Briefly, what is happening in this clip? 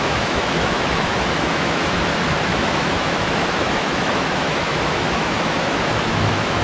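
Steady rain falling on dense leafy trees: an even, unbroken hiss of rain with no thunder.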